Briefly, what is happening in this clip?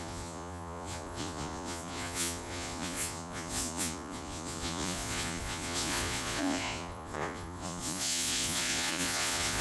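Scattered knocks, taps and rustles of a gift package being handled and opened by hand.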